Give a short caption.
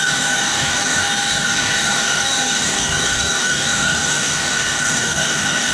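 CH-47 Chinook helicopter running, heard from inside its cargo bay by the open rear ramp: a steady turbine whine with several high tones over heavy low rotor and engine noise, level throughout.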